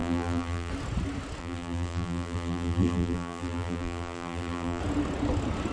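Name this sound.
bicycle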